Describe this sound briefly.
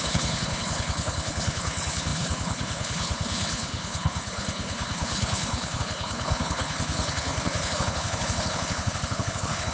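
Small engine of a walk-behind slasher mower running steadily at working speed as it clears undergrowth.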